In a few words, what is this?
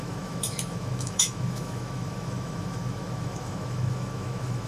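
room hum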